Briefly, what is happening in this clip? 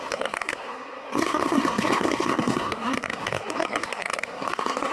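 Professional firework display heard from the launch site: a dense, rapid barrage of shells and cakes firing and bursting, with swells of hiss between the bangs.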